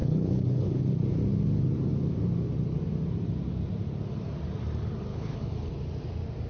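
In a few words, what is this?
engine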